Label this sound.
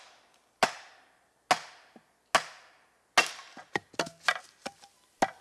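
mallet on axe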